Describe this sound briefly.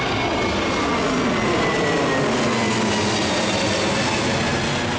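Road traffic with vehicle engines running.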